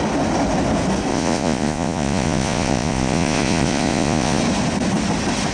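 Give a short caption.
Diesel freight locomotives approach and pass close by with their engines running.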